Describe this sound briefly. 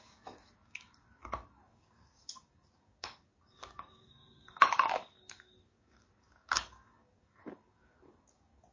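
Hard white clay bar being bitten and chewed close to a microphone.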